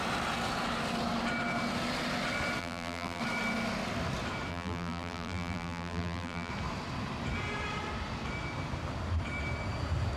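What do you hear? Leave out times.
Tram and road traffic: low-floor electric trams rumbling along their tracks.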